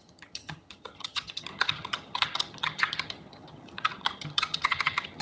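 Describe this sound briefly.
Fast continuous typing on a Redragon HORUS K618 ultra-slim low-profile mechanical keyboard, a dense stream of key clicks.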